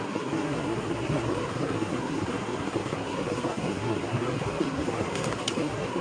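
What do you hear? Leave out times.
A steady mechanical hum, with a few faint, light clicks scattered through it.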